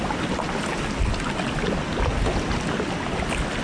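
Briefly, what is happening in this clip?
Water moving and lapping around a kayak, with wind buffeting the camera's microphone in a few low gusts.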